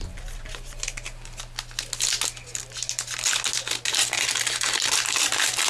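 A paper trading-card pack wrapper being torn open and crinkled in the hands. Scattered crackles grow into dense crinkling and tearing about halfway through, busiest near the end.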